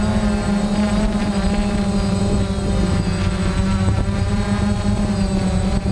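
Quadcopter drone's electric motors and propellers buzzing in flight, heard from the drone's own onboard camera: a loud, steady hum with several higher tones whose pitch wavers slightly as the motors adjust, over rough low rushing noise.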